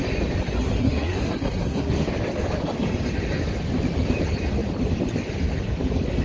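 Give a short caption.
Freight train of covered hopper cars rolling past: a steady, loud rumble and clatter of steel wheels on the rails.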